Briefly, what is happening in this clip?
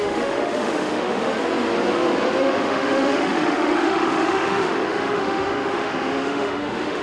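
Mod Lite dirt-track race car engines running at racing speed.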